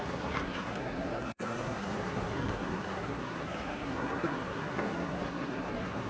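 Wind buffeting the microphone over a steady rush of river water. The sound cuts out for an instant about a second in.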